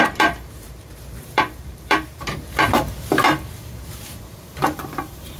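Metal clanks and rattles as a typewriter's sheet-metal body shell is worked loose and knocks against its frame: two sharp knocks near the start, a cluster of them in the middle, and a couple more near the end.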